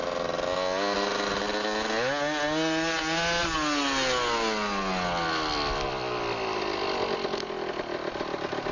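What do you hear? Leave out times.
Yamaha DT 125 two-stroke single-cylinder dirt bike engine being ridden off-road.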